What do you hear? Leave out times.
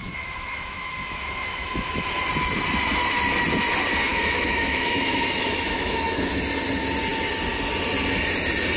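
EVS2 "Sapsan" high-speed electric train (Siemens Velaro Rus) passing at speed.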